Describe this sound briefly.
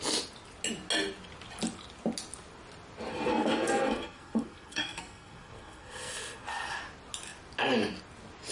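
A metal fork and spoon clinking and scraping against a plate in scattered sharp knocks, while spicy noodles are eaten with close mouth sounds.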